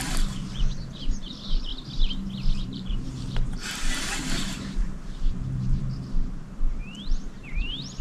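Small birds chirping and singing, ending in a quick run of rapidly repeated notes. Two brief rushes of noise, at the start and about three and a half seconds in, pass under the calls.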